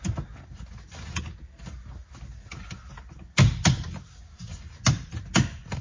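Hard plastic steering-column parts being handled and pressed into place: four sharp clicks in the second half, the first the loudest, among quieter knocks and rustles.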